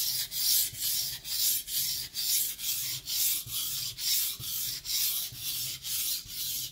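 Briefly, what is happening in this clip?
Santoku knife blade being stroked back and forth on a whetstone to sharpen it.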